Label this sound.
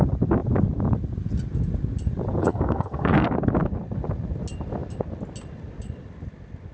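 wind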